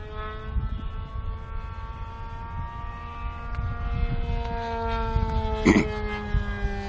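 Great Planes Revolver RC model airplane's O.S. Max .75 glow engine running steadily in flight, a high whine whose pitch rises slightly and then slowly falls as the plane passes. A single sharp knock comes about five and a half seconds in, over low wind rumble on the microphone.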